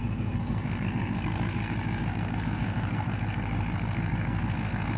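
Truck engine idling steadily, loud and nasty through its exhaust, which sounds straight-piped to the listener.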